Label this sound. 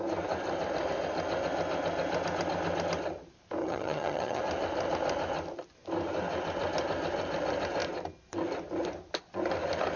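sewing machine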